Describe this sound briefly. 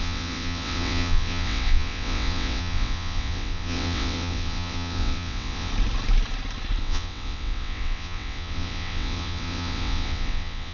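Suzuki DR-Z dirt bike's single-cylinder four-stroke engine running as it is ridden over a rough trail, its note rising and falling with the throttle.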